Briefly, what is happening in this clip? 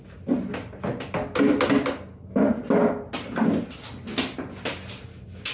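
A steel tape measure being extended, flexed and handled.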